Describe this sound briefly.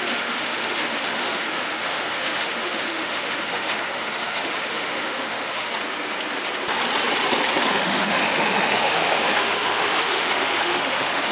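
OO-gauge model train running on layout track: the wheels of the coaches click over the rail joints over a steady running whir.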